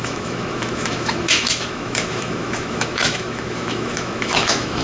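Scattered light clicks and ticks of trading cards being handled, over a faint steady low hum.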